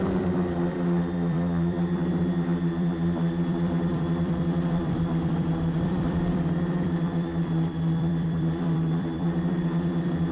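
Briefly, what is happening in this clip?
Four Multistar 2212 920kv brushless motors spinning 10x4.5 propellers on a 450 quadcopter, heard up close from the onboard camera as a loud, steady whine.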